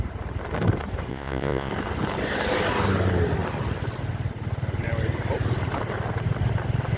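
A small vehicle engine running steadily at road speed, heard from aboard, under the rumble of tyres on a rough dirt road. There is a sharp knock about half a second in, and the noise swells louder around two and a half seconds in.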